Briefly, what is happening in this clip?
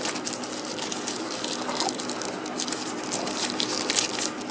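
Thin plastic wrapping being peeled and torn off a phone battery, crinkling with many small irregular crackles.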